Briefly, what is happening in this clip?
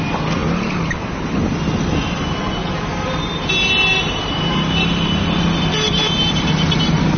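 Busy city traffic heard from a moving auto-rickshaw: steady engine and road noise.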